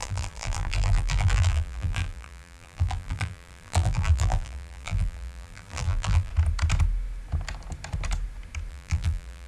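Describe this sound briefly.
Typing on a computer keyboard.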